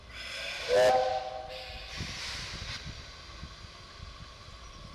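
Steam locomotive letting off steam with a loud hiss, and about a second in a short blast of its steam whistle, several notes sounding together, its pitch bending up as it opens. A second rush of steam follows, then the hiss settles and fades.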